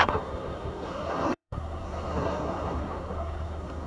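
Steady hiss of surf and wind on a beach, with one short sharp sound just after the start and the sound cutting out for a moment about one and a half seconds in.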